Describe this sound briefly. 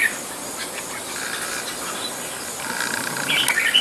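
Red-whiskered bulbul singing.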